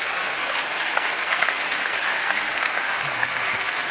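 Audience applauding steadily after a speaker's closing line.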